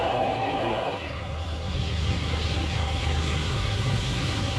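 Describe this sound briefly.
Freight train's autorack cars rolling past.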